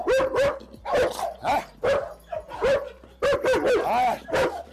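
A dog barking loudly and repeatedly, a quick run of about a dozen fairly high barks, two or three a second.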